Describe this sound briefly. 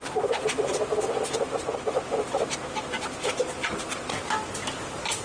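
A faint steady hiss.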